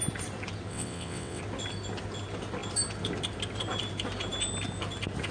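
Small bells tinkling faintly and intermittently, with a steady low hum underneath and one sharp click about five seconds in.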